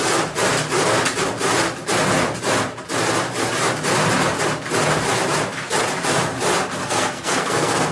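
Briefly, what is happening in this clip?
Top-loading washing machine spinning hard with a steady motor whine.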